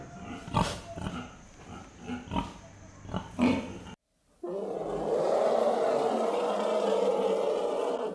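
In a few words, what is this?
pig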